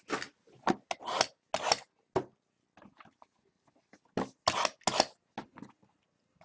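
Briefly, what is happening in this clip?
Irregular clusters of sharp taps, knocks and scrapes as boxes of trading cards are handled and set down on a tabletop.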